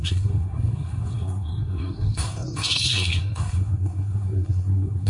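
Caged flamboyan songbird calling: short sharp chirps that sweep downward near the start and end, and about halfway one harsh rasping call, the rough voice the bird is kept for. A steady low hum sits underneath.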